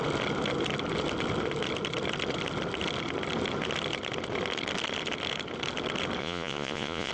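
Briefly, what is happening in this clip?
Loud, steady wind rush buffeting a cyclist's camera microphone, the sound of a bicycle moving fast on a mountain-road descent.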